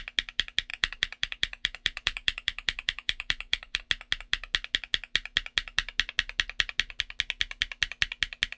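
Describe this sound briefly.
Fast, continuous typing on a stock Portico68 BL mechanical keyboard with MMD Princess linear switches (53 g) and PBT dye-sub keycaps: a dense run of key strikes.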